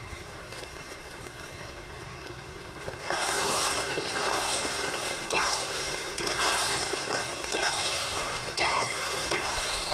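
Kul (jujube) pickle in jaggery syrup sizzling in a metal pan on the fire, getting louder about three and a half seconds in, while a metal spatula stirs it and clinks against the pan about six times.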